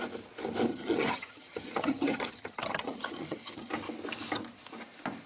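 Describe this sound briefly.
Fuel pump assembly being lowered into the fuel tank, its metal flange plate scraping and rubbing into place on the opening. Irregular small clicks and knocks go on throughout as it is shifted about by hand.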